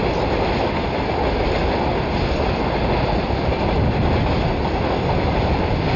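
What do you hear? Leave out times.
Wind rumbling and buffeting on the microphone as a low, unsteady noise.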